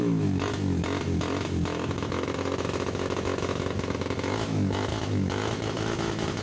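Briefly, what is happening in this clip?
Suzuki Satria FU 150 single-cylinder four-stroke, stock engine, running through an RCB Purba aftermarket exhaust. It idles steadily.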